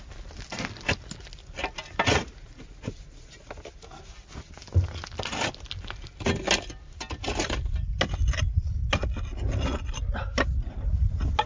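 Scattered light knocks, clicks and scrapes. From about seven and a half seconds in, a steady low rumble joins them, along with two sharp clicks.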